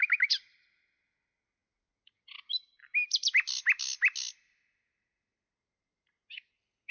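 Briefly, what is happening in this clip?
Common nightingale singing.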